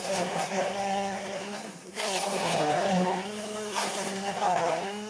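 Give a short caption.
Hand-held stick blender running in a pot, puréeing chillies, onion, garlic and tomato: a steady motor hum with the churning of the blade through the mixture.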